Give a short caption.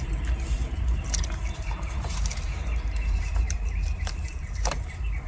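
Close-up chewing and crunching of crispy fried chicken, with scattered crisp clicks over a steady low wind rumble from the open car windows.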